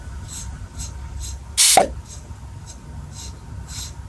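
Rhythmic brushing strokes through a black Shiba Inu's coat, about two a second, during grooming. About two seconds in, a short loud pop with a falling pitch stands out above the strokes.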